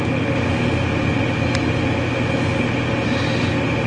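Steady background hum of room machinery, even and unchanging, with a faint click about two seconds in.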